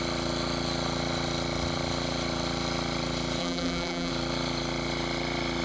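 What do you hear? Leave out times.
Mountfield MS 07 walk-behind tractor's small petrol engine running steadily under load as it pulls a plough through the soil. Its pitch holds even throughout.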